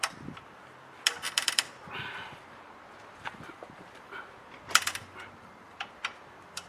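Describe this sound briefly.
Metal clicks and clinks of an 8 mm Allen key working a motorcycle frame-slider bolt by hand. There are scattered single clicks.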